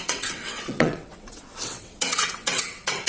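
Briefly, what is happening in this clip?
Metal spoon scraping and clinking against a ceramic plate, gathering up the last of the satay sauce.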